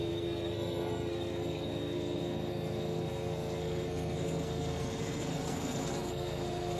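Electric motorcycle held at about 100 km/h on a roller dynamometer: a loud, steady whine of several held tones from the motor and drivetrain over the rumble of the spinning roller.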